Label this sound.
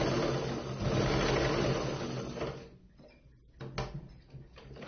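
sewing machine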